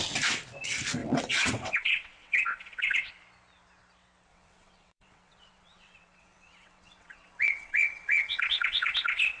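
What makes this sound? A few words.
bird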